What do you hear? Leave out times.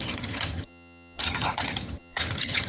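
Foil trading-card pack wrappers crinkling as packs are handled and torn open, with cards shuffled in between: irregular bursts of crinkling broken by several short dead-silent gaps.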